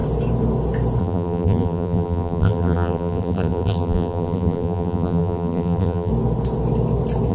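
Chewing a mouthful of boiled seafood-boil potato, with soft wet mouth clicks scattered through, over a steady low hum.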